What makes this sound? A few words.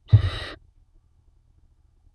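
barn owl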